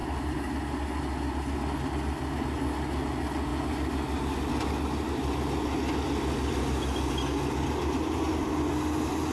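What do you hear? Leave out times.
Tracked rice combine harvester running steadily as it cuts standing paddy, growing gradually louder as it comes closer.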